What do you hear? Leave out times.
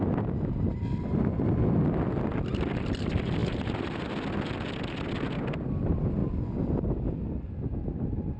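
Heavy wind rumble on the camera's microphone from riding along at speed.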